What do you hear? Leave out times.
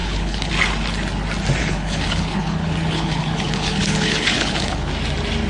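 Thin plastic food-prep gloves rustling and a knife cutting raw chicken.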